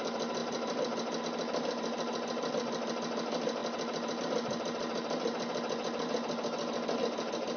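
Bernina sewing machine stitching at a steady speed with the Bernina Ruffler attachment, set to push in a tuck every sixth stitch, clattering in an even, rapid rhythm. It stops abruptly at the very end.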